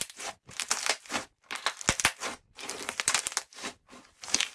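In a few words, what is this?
slime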